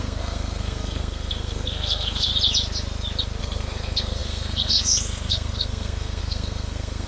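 Wild birds chirping in two bouts of quick, high chirps, about one and a half and four and a half seconds in, over a faint steady background hiss.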